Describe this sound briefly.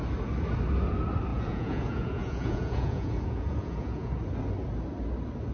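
New York City Subway A train pulling out of an underground station: wheels rumbling on the rails.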